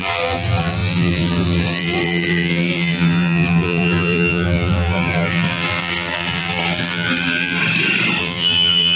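Street traffic of motorcycles running at low speed close by, with a high-pitched squeal near the end.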